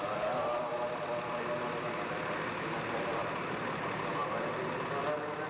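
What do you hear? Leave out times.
Steady garage din: a vehicle engine running with indistinct voices in the background.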